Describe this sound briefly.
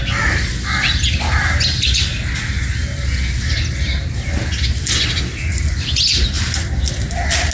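Several birds chirping and calling: sharp high chirps now and then over many repeated lower calls, with a steady low background hum.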